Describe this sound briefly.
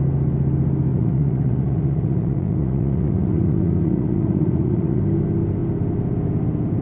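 Diesel engines of a Super Hokuto limited-express diesel multiple unit running under power, heard from inside the passenger car as a steady low drone.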